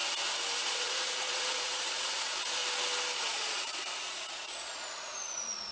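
Mekkan MK83104 1500 W electric router running off-load at its top speed of 30,000 rpm, a loud high steady whine. About three seconds in it is switched off and the whine falls away as the motor spins down.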